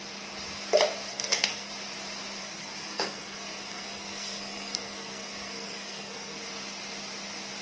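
A spoon knocking a few times against a stainless steel pot, loudest about half a second in, over a steady low hum.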